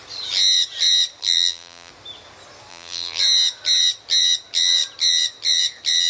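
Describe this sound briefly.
Parakeets calling with harsh, screeching calls in quick series.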